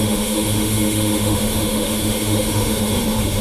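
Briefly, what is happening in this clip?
Multirotor drone's electric motors and propellers humming steadily, heard through the drone's own onboard camera.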